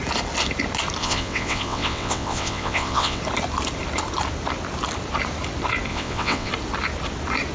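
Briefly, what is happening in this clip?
Close-miked chewing of a mouthful of Italian sub sandwich, irregular soft crunches and wet mouth clicks.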